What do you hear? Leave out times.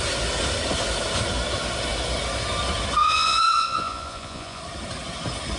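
Narrow-gauge tank steam locomotive working past with a steady hiss of steam.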